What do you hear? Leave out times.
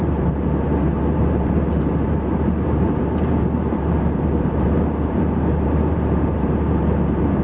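Steady cabin noise of an Airbus A319 in flight, heard from a window seat beside the wing: its CFM56 turbofan engines and the airflow past the fuselage make an even, deep sound with a constant low hum underneath.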